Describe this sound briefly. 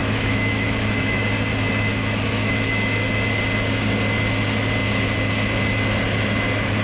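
Case IH AFX8010 combine harvester running while it harvests barley: a steady engine and machinery drone with a constant high whine.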